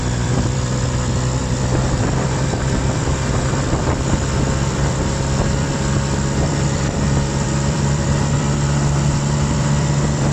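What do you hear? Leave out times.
Off-road buggy's engine running at a steady pitch while the buggy drives along.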